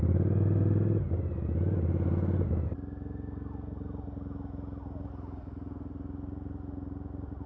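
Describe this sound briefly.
Motorcycle engine running under way.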